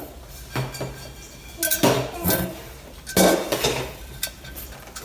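Steel nuts and bolts clinking and knocking against a perforated stainless-steel cutlery holder in scattered light taps, with one sharper, louder knock about three and a half seconds in.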